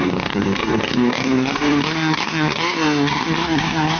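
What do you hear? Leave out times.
Arctic Cat 600 snowmobile's two-stroke engine revving.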